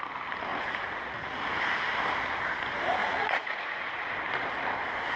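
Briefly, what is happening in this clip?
Ice hockey skates carving and scraping across the ice, with a few sharp clacks of sticks and puck scattered through it.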